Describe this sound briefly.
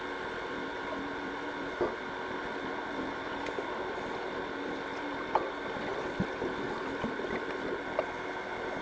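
Underwater ambience in a swimming pool: a steady hum.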